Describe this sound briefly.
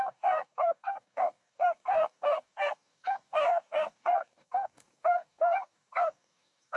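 Beagles baying as they run a rabbit's track.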